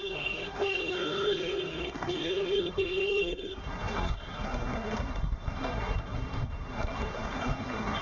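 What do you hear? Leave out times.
Motorcycle ride through slow town traffic: a steady rush of engine and road noise.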